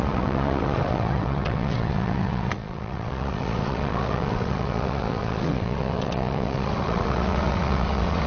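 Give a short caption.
An engine idling steadily with a low, even hum.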